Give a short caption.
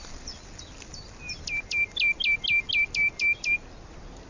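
Small birds chirping and calling.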